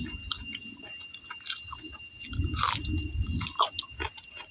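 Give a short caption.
A person chewing mouthfuls of rice and raw vegetables, with wet mouth clicks and smacks coming in bursts.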